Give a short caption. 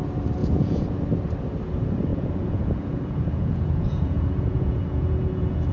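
Road noise inside a moving car's cabin: a steady low rumble of tyres on pavement and the engine running.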